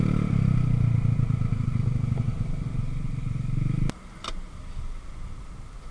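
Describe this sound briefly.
Motorcycle engine running while riding.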